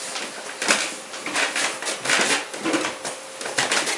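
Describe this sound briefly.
Rustling, irregular knocks and scrapes as a person sits down and settles a Fernandes JS100 electric guitar on the lap, with a faint steady hum underneath.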